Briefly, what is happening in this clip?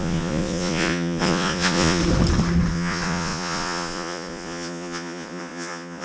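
Skis scraping and sliding over snow while skiing off a chairlift, with wind on the microphone and a steady low hum underneath.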